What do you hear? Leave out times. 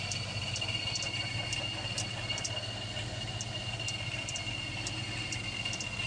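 Supercharged 5.3-litre V8 in a 1968 Chevy C10 idling steadily.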